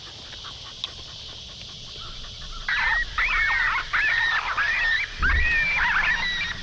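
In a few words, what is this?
rifle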